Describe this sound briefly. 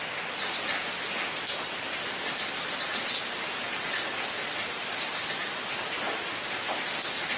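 Steady rain falling on woodland foliage: an even hiss with louder single drops ticking now and then.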